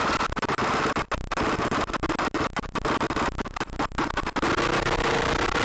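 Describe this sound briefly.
KTM off-road motorcycle engine running under throttle while riding up a dirt slope, very loud at the bike-mounted camera, with brief dips in level a few times as the throttle comes off.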